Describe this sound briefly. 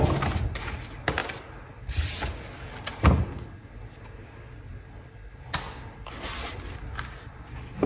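Hands unpacking a gift box: shredded paper packing rustling, with light knocks and clicks as small items are picked out and set down on a desk.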